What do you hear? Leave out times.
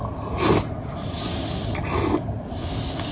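Slurping.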